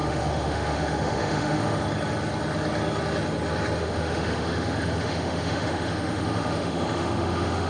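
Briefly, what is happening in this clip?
Diesel locomotive of a passenger train pulling out of the station.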